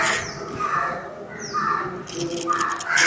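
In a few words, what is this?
crow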